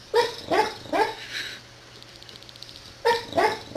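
A sleeping dog barking in its sleep: three short, quick woofs soon after the start, then three more near the end.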